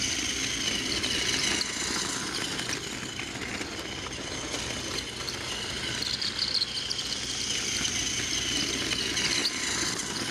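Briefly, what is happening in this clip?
Battery-operated Thomas the Tank Engine toy train's small electric motor whirring as the train runs on plastic track, with its wheels rattling.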